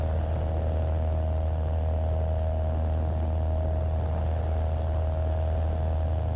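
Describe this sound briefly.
Cessna 172SP's four-cylinder Lycoming IO-360 engine and propeller droning steadily in flight, heard from inside the cabin.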